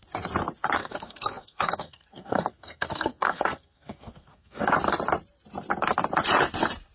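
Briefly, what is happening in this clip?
Rough sledge-split building stones (pedra marroada) clinking and knocking against one another as they are handled, in bursts of quick, sharp, ringing clinks with short pauses between them.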